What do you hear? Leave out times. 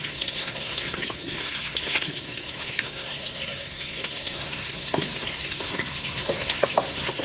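Water from a garden hose spraying onto wet puppies and splashing on a concrete floor: a steady hiss of running water, with a faint steady low hum underneath.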